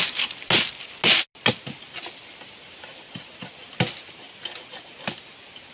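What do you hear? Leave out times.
Machete blade striking wooden sticks on the ground.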